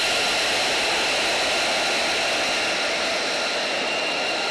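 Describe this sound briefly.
F-35A Lightning II's Pratt & Whitney F135 turbofan idling on the ground.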